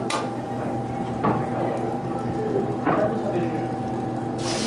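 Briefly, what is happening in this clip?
Kitchen work: metal utensils scraping and clinking against pots and pans in quick irregular strokes.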